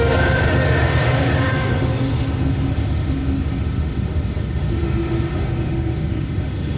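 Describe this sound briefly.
CN diesel freight locomotives rumbling past slowly.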